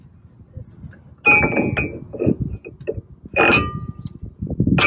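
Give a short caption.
Steel disc brake rotor and wheel adapter being handled and fitted onto a front hub: irregular metal clinks and clangs, a few of them ringing briefly.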